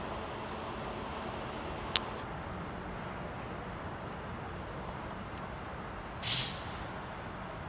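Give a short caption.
Steady low rumble of idling vehicle engines.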